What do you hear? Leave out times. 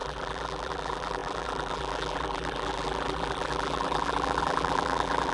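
Scania R490 truck's diesel engine idling steadily.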